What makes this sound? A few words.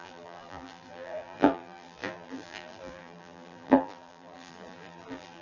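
pizza cutter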